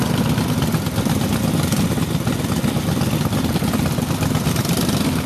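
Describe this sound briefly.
Minibike engine running steadily.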